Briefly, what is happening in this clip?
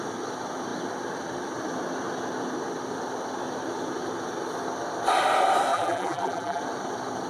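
Steady engine drone under an even background hiss.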